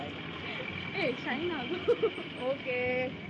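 Street traffic with a short vehicle horn honk, one steady note of about half a second, near the end.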